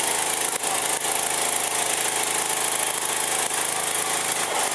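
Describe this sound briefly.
Fire truck's engine and pump running steadily at constant speed, a continuous drone with a strong hiss over it.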